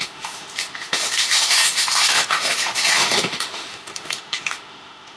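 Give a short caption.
A trading-card pack's wrapper being torn open and crinkled by hand.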